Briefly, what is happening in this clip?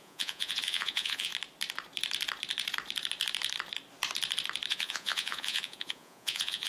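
Typing on a mechanical keyboard: a GEONLAB F1-8K with an FR4 plate, GMK keycaps, and switches built from Cherry black housings with Novelkeys Cream stems, with all foam removed from the board. A few scattered keystrokes lead into fast, continuous typing broken by a few short pauses.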